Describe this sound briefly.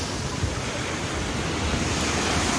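Small waves breaking and washing up a sandy beach, the surf rising and falling, with wind buffeting the phone's microphone in a low rumble.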